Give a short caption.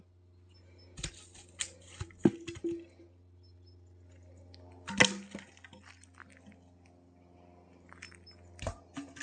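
Battery-powered chainsaw cutting through a dead log.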